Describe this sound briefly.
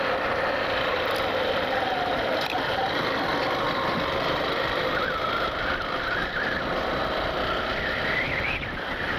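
Yamaha Factor 150 motorcycle's single-cylinder engine running steadily under way.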